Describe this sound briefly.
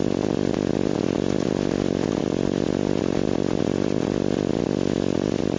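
Flex-wing microlight trike's engine and pusher propeller running steadily in cruise flight, a constant drone over a steady rush of air.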